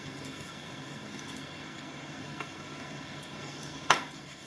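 A hand mixing and kneading crumbly gram-flour and rice-flour dough in a bowl, making soft rubbing and squishing sounds. About three and a half seconds in there is one sharp clink against the bowl, the loudest sound.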